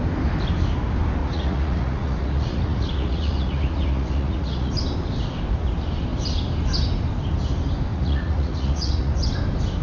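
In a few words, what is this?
bird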